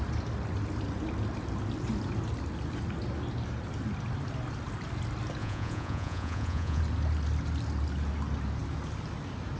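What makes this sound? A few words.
fountain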